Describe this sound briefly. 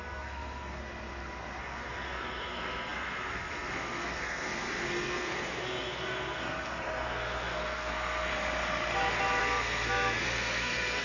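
A convoy of tractors driving past with their diesel engines running.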